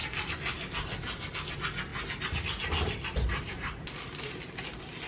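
Hand-held hair dryer blowing, its airy hiss wavering as it is moved around the hair, with a couple of soft bumps about three seconds in.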